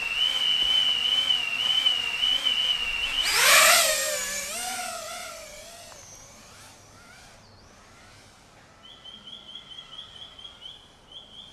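Small 3.5-inch FPV quadcopter's brushless motors and props whining steadily at idle, then throttling up hard about three and a half seconds in as it takes off, the whine sweeping and wavering in pitch as it flies away and fades. Near the end a faint chirp repeats a few times a second.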